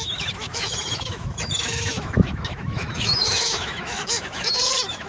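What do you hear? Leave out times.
A busy flock of gulls and mallards calling on the water: many short, harsh gull cries mixed with duck quacking, with a few dull low thumps in between.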